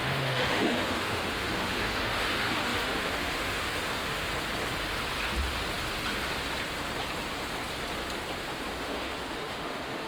Bickendorf, Köln, Deutschland - cologne, backyard factory hall, april rain
Inside a factory hall. The sound of different states of rain pouring on the roof top. Some high heel boots steps on the concrete floor.
soundmap d - social ambiences and topographic field recordings